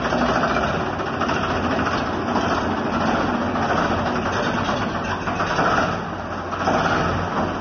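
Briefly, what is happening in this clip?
Ford 3600 tractor's three-cylinder diesel engine running steadily at low speed while the tractor is driven slowly.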